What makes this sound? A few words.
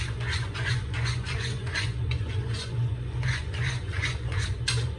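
stirring pot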